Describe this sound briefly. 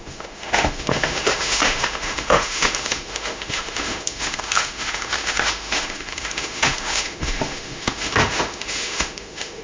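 Plastic wrapping on a Topps Chrome hobby box crinkling and tearing as the box is unwrapped and opened, with scattered taps and rustles.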